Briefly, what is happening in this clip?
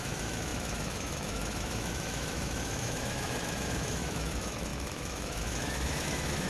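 Small electric motors and gearing of a radio-controlled dump truck whining as the tipper bed lowers and the truck drives off. The pitch rises and falls with the throttle, with a brief sharp rev.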